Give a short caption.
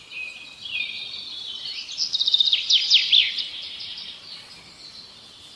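A songbird singing.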